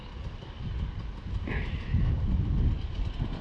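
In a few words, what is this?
dirt bike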